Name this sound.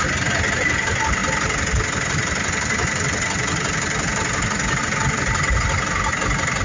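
traffic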